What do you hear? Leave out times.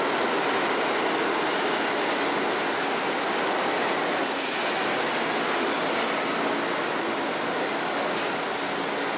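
R68 subway train pulling into an underground station and braking along the platform: a loud, steady rumble of steel wheels on rail, with brief high hisses now and then.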